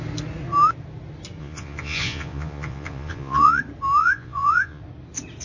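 Indian ringneck parakeet whistling: one short rising whistle about half a second in, then three quick rising whistles in a row past the middle, with soft clicks between.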